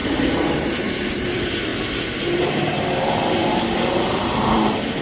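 Air ambulance helicopter running on the ground with its rotors turning, a steady rushing din loud enough that one can barely hear oneself think, with a faint whine rising slightly through the middle.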